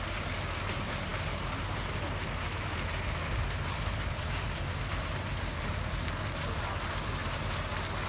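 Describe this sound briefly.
Water rushing and splashing along the hull of the steamship Shieldhall as she moves ahead.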